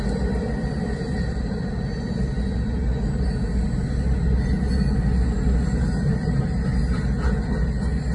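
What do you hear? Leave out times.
Freight train of open-top hopper cars rolling past a level crossing: a steady rumble of wheels on the rails, heard from inside a car.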